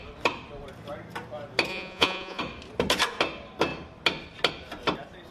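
Hammer blows on a car's brake rotor to knock it off the hub: about fifteen sharp metal-on-metal strikes at an uneven pace, each ringing briefly, with a quick run of blows around the middle.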